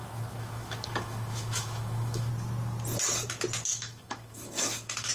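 Sharp metallic clicks and taps in quick clusters from about halfway through, over a low steady hum: a removed spark plug on its lead being handled against the motorcycle's frame while the engine is turned over to test for spark.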